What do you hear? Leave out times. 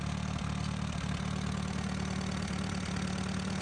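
1942 Allis-Chalmers Model C tractor's four-cylinder engine idling steadily.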